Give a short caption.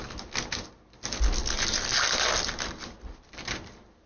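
Trading cards being flipped through and squared up by hand: a rapid clicking and rustling of card edges sliding and flicking against each other.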